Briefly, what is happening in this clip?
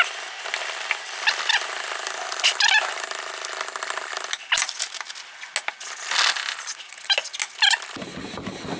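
Steel vise jaw slid back and forth by hand on wet 600-grit wet/dry sandpaper on a granite surface plate: faint, irregular strokes of scraping with squeaks, and a few sharp clicks.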